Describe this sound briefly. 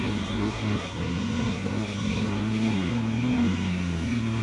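Off-road motorcycle engine revving hard and unevenly as it is ridden over rough, soft trail, its pitch climbing and dropping again and again.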